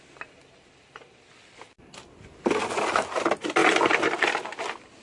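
A few light taps, then, about two and a half seconds in, a loud rough scraping and rustling on the ground that lasts about two and a half seconds and stops abruptly.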